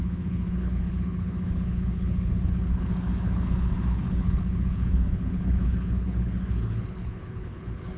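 Electric trolling motor running with a steady hum, easing off about six and a half seconds in.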